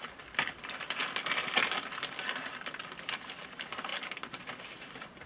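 Paper rustling and crinkling as it is handled, with scattered light clicks and taps, the strongest about a half and one and a half seconds in.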